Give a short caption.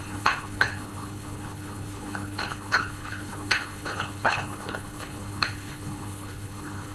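A deck of tarot cards being shuffled by hand.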